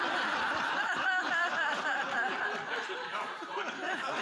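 A small group of people laughing together, several voices at once, with no pause.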